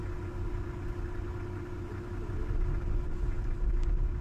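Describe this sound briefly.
A motor vehicle's engine running steadily with a low rumble.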